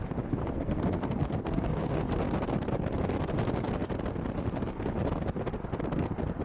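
Wind buffeting the microphone over the steady low noise of a moving vehicle.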